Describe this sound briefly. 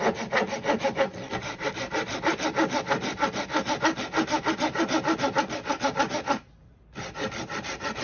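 Folding hand saw with a 180 mm steel blade cutting across an old, dry wooden board: fast, steady back-and-forth rasping strokes.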